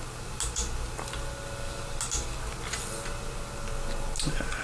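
Computer mouse clicking: a handful of short, sharp clicks, some in quick pairs like double-clicks on folders, over a low steady hum.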